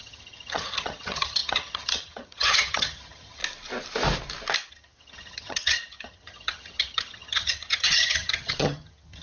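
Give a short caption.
Small metal clicks, scrapes and rattles of a Tokarev SVT-40 rifle's bolt cover being slid forward and lifted off, and its rear recoil springs and guides being eased back and pulled out by hand. They come in irregular clusters with quieter pauses between.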